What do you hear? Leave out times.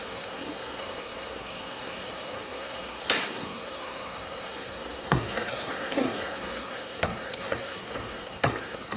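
Wooden spoon stirring onion-tomato masala and freshly added spices in an aluminium pressure-cooker pot, over a steady frying sizzle. The spoon knocks against the pot a few times.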